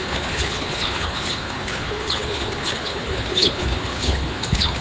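Footsteps on wet stone paving, a sharp scuff every half second to second, over a steady hiss of rain.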